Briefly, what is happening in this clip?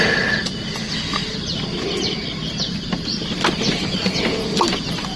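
Hands working a freshly caught tilapia off the hook.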